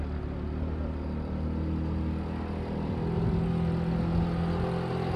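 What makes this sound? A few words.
vehicle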